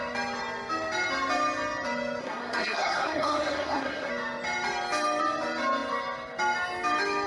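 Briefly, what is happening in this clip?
A ring of eight church bells being change-rung: a continuous, even stream of strikes in shifting order, falling in repeated runs from the highest bell to the lowest. The back six are Warner bells of 1913, restored by Whitechapel, and the two trebles are new.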